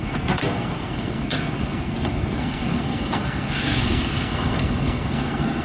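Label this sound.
door latch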